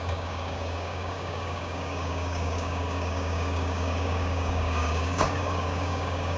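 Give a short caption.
Caterpillar 320C excavator's diesel engine running steadily as the bucket digs soil and pulls out brush. Sharp knocks and clanks are scattered through it.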